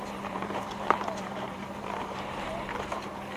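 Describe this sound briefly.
Skis sliding over packed snow, with wind rushing on the microphone.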